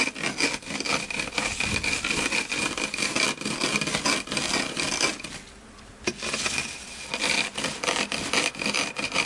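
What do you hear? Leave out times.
Fried rice grains crushed under a bottle rolled back and forth over them on a plastic sheet: a continuous gritty rasping and crackling.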